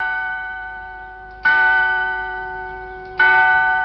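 A bell struck three times, about a second and a half apart. Each strike rings out with several steady tones and fades slowly before the next.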